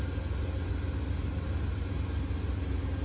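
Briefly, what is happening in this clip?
Amtrak train hauled by GE Genesis diesel locomotives running close past: a loud, steady low rumble of engines and wheels.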